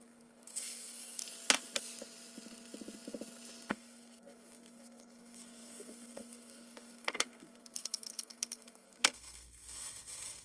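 A rolled omelette being cooked in a rectangular egg pan: a spatula knocks and scrapes against the pan with a few sharp clicks, and the egg sizzles softly over a steady hum. About eight and a half seconds in, this gives way to quieter handling rustle.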